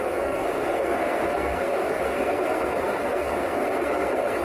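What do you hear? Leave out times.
Diesel locomotive running as a train approaches through the station.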